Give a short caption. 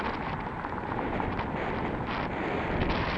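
Wind rushing and buffeting over the microphone of a camera on a moving bicycle, with road noise underneath.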